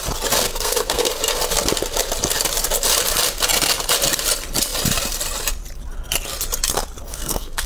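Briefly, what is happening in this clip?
Teeth biting and crunching thin pieces of clear balloon ice, a fast run of sharp cracks and crackles.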